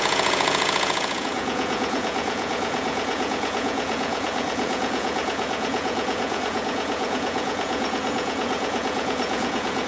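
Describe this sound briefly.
Stuart triple expansion model steam engine running under steam, a fast even mechanical clatter from its cranks and valve gear.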